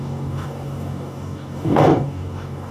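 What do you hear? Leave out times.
Vegetables being set down in a clear plastic fridge crisper drawer: about five knocks and thunks.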